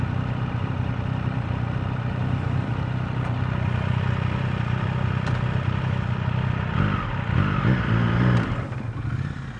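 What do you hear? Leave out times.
Triumph Street Triple 765 RS's three-cylinder engine, heard from the rider's seat.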